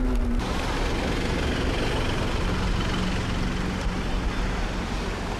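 Mountain bike rolling over pavement: steady tyre and road noise, with a low hum that drops away about half a second in.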